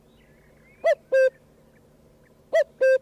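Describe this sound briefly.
Caged spotted dove cooing.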